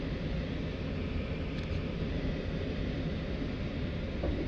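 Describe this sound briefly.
Steady rumble of air rushing past an L-23 Blaník glider's cockpit in flight.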